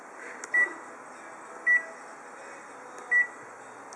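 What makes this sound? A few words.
photocopier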